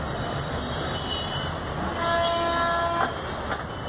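A horn toots once for about a second, a steady pitched blast over a constant noisy din.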